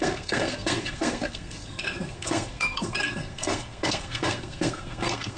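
Ceramic bowls and plates clinking and clattering against each other as dishes are handled, with a quick run of clinks at first and then more irregular knocks.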